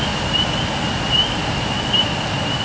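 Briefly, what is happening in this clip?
Thunderstorm ambience outdoors: a steady hiss of wind and rain.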